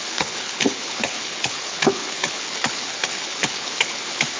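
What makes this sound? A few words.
hatchet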